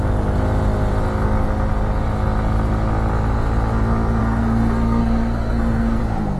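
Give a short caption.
Honda CBR150R's single-cylinder four-stroke engine pulling uphill under steady load.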